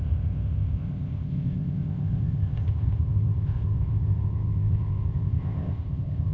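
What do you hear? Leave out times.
Can-Am Maverick X3's turbocharged three-cylinder engine launching at full throttle through an Evolution Powersports full exhaust.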